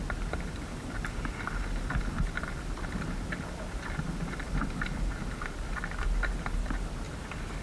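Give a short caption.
A horse walking at a gentle pace: irregular light clops and ticks of its hooves on the ground, over a steady low rumble.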